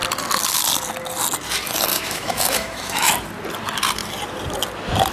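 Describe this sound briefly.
Potato chips crunched and chewed right at a clip-on microphone held to the mouth.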